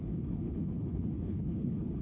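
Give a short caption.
Steady engine and airflow rumble of an airliner in its takeoff climb, heard from inside the cabin, even and unchanging.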